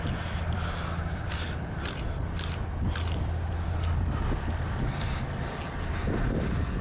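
Steady low wind rumble buffeting the microphone, with scattered small clicks and light scrapes over it.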